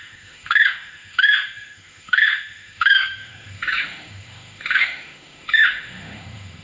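A long-tailed macaque gives short, sharp calls, about one every three-quarters of a second, eight in a row, then stops about six seconds in. These are monkey calls to their companions, played as a lure.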